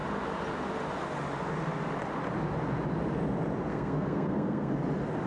traffic in Milano, Italy - very heavy traffic under the railway bridge - acking ears
extremely heavy traffic in the morning rush hour in one of the principal ways of access to the city. A small sidewalk passes under the railway bridge. When traffic lights are green, cars echo in the tunnel and train passes over, decibels rise to unberable levels. Listen to this noxious recording.
7 November, 09:35